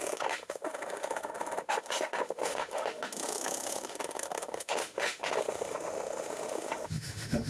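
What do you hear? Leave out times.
Hand tool scraping and rasping in quick strokes inside the bearing bore of a steering knuckle, removing oxide and scale so the new front wheel bearing will seat.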